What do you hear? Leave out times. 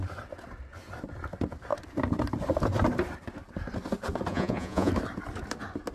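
A pomsky biting and tugging at an empty plastic juice jug, the plastic giving irregular crackles and clicks throughout.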